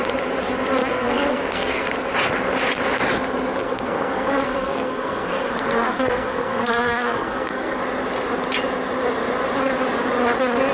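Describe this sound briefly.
Wild honeybee colony buzzing in a steady pitched hum as it is cut out of a hollow tree trunk, many bees in flight around the opened nest. Scattered short clicks and knocks sound over the hum.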